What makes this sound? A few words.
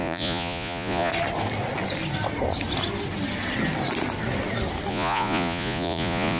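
ambience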